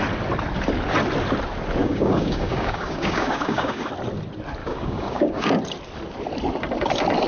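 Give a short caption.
Wind on the microphone and water sloshing against a small skiff's hull, a steady rushing noise.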